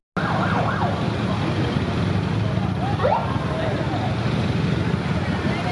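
Street traffic noise from motorcycle engines running in a slow-moving crowd, steady throughout. A couple of short rising wails cut through, one near the start and one about three seconds in.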